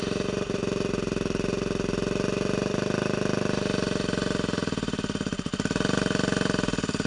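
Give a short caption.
Dirt bike engine running at a steady pitch.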